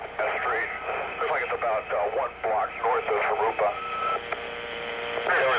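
Recorded police two-way radio traffic: thin, narrow-band voices over the radio that cannot be made out, then a steady tone on the channel from about three and a half seconds in.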